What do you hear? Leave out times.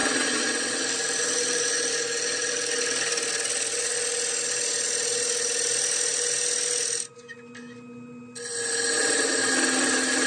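A turning tool cutting into an ash bowl blank spinning on a wood lathe, a steady shearing sound over the lathe's hum.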